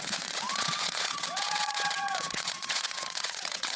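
Ground fountain firework spraying sparks with a dense, rapid crackle. Steady whistles sound over it from about half a second in, the highest one ending after three seconds.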